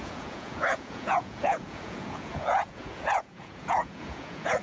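Boxer dog barking in play, about seven short barks at uneven intervals.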